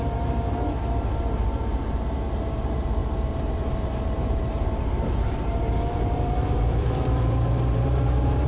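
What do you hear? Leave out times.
Solaris Urbino 18 IV articulated bus's DAF diesel engine and Voith DIWA 6 automatic gearbox pulling away from a near idle.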